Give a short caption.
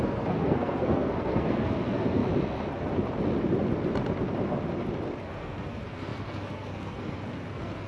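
A vehicle driving slowly over a rough dirt track: a steady engine hum under the rumble of tyres on dirt and gravel.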